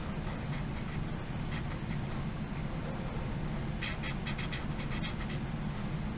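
Felt-tip marker scratching on paper in short coloring strokes, faint, with a quick cluster of strokes about three and a half seconds in, over a steady low hum.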